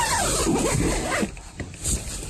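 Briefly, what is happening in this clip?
Tent door zipper being pulled.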